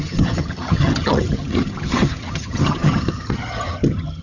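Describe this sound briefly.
Irregular knocks and thumps on the boat as an angler fights a hooked largemouth bass alongside.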